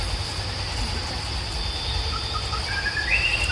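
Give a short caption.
Forest ambience: a steady high-pitched insect drone.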